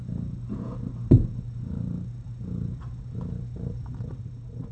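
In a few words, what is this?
cat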